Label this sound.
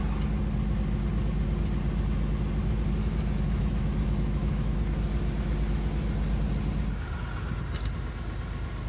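wrench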